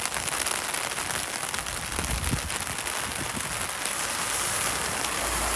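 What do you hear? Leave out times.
Steady rain falling, a dense even hiss throughout.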